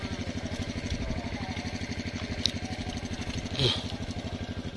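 An engine running steadily at idle with an even, rapid thudding beat, with one brief louder noise about four seconds in.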